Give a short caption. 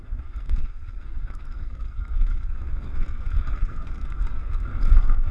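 Mountain bike rolling fast down a rocky singletrack, heard from a camera on the bike or rider: wind buffeting the microphone, tyres crunching over gravel and stones, and the bike rattling with frequent sharp knocks as it hits rocks.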